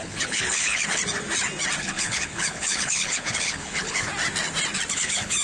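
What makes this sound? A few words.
gull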